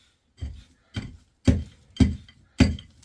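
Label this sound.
pickaxe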